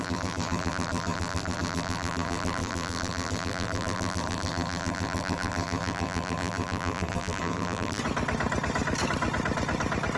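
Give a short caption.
Single-cylinder diesel engine of a Kubota RT140-type two-wheel walking tractor running steadily with a rapid, even chugging beat as it drives through wet rice-field mud.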